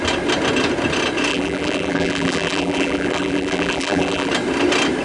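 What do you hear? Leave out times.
Passenger train car rolling along the track, heard from on board: a steady rumble with irregular knocks and clicks.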